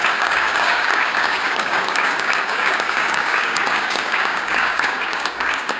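Audience applauding with many hands clapping, steady and starting to fade near the end.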